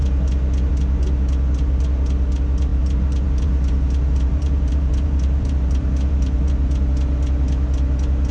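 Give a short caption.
Tadano crane's diesel engine running steadily, heard inside the operator's cab as a loud, even drone with a deep hum, with a rapid, even ticking over it.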